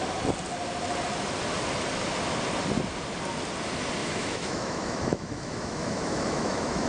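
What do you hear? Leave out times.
Hurricane-force wind and driving rain: a dense, steady rush of storm noise with gusts buffeting the microphone.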